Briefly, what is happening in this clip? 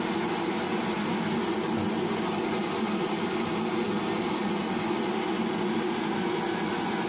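Two gas blowtorches burning steadily with a continuous hissing rush, their flames heating a piece of knife steel for hardening.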